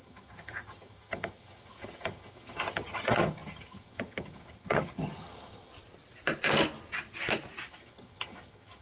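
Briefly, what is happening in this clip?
Scattered clicks and knocks of pliers and a thick battery cable being handled on a wooden table as a terminal lug is squeezed onto the cable end without a crimping tool.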